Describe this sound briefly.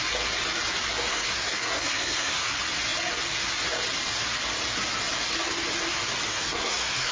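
Water running steadily from a bidet tap into the ceramic basin, splashing as it falls.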